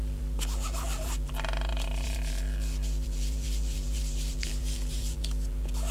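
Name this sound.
ink rubbing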